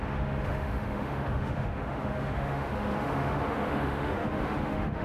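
Freeway traffic passing: a steady wash of vehicle noise with a low engine hum underneath.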